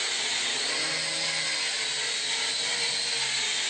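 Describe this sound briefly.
Toy quadcopter's small electric motors and propellers whining in flight.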